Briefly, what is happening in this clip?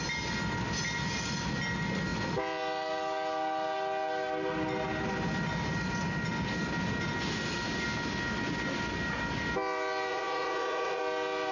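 Union Pacific diesel locomotive horn sounding a multi-note chord in the grade-crossing pattern: two long blasts, a short one and a final long one held on. Under it run the rumble and clatter of a passing freight train's cars and a crossing bell ringing steadily.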